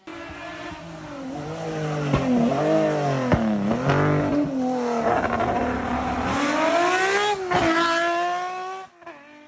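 Rally car engine revving hard on a stage, its pitch dropping and climbing again several times as it brakes and accelerates through the gears, with three sharp cracks along the way. After about nine seconds it gives way to a quieter engine sound.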